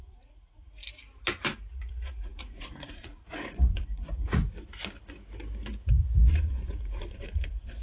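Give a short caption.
Fingerboard being ridden with the fingers on a laptop lid: small wheels rolling and the deck and trucks clacking and knocking on the hard surface in quick sharp clicks.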